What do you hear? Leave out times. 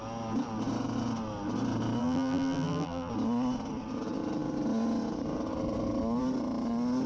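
1996 Honda CR125 two-stroke motocross engine running under load, its pitch climbing and dropping again and again as the throttle is worked and gears are changed.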